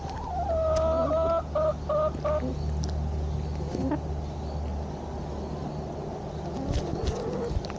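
A chicken calls about half a second in: a rising note, a held tone, then a few short broken notes over about two seconds. Near the end come sharp taps as hens peck at food right by the microphone.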